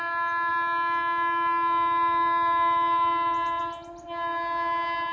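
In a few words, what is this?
train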